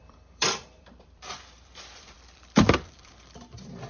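Kitchen clatter: a few separate knocks and thuds of things being handled and set down, the loudest under a second in and near three seconds in, with smaller taps between.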